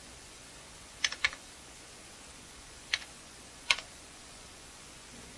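Sharp clicks of computer keys: two in quick succession about a second in, then single clicks around three and three and a half seconds in, over a faint steady hiss.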